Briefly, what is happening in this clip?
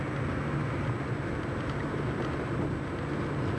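Steady road and engine noise inside a car's cabin at freeway speed.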